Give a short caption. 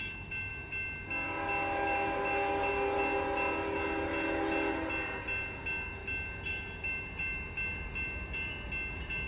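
Diesel freight locomotive's air horn sounding four chords: two long, a shorter one and a final long one. This is the grade-crossing signal, sounded over a steady low rumble from the train.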